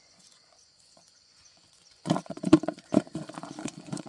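A shrimp trap being hauled out of shallow water: faint at first, then from about two seconds in loud, rough, irregular rattling and sloshing.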